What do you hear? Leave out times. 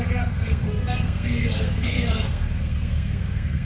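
A steady low engine rumble from vehicles on the road, with people talking.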